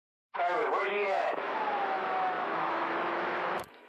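A CB radio transmission on channel 19 starts about half a second in. A brief garbled voice gives way to a static-filled carrier with a faint falling whistle, and the carrier cuts off with a click just before the end.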